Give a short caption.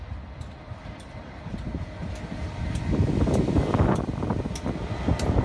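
GB Railfreight Class 59 diesel locomotive 59003.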